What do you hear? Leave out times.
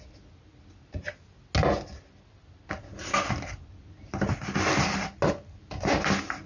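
Plastic tub being handled and turned over on a hard glass-ceramic surface: irregular knocks and taps.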